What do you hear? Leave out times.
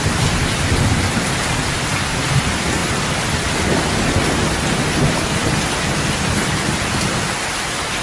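Heavy rain falling steadily on a sheet-metal roof.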